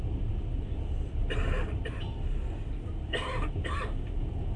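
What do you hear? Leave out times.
Steady low rumble of a moving passenger train heard from aboard.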